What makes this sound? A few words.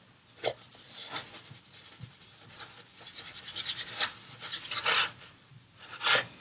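paintbrush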